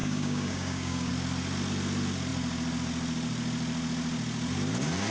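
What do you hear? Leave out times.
Toyota 1JZ-GTE turbocharged 2.5-litre straight-six, swapped into a Toyota Kijang, running and blipped up and down in several short revs.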